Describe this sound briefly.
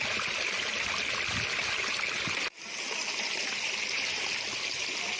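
Steady running water of a shallow stream flowing between rocks.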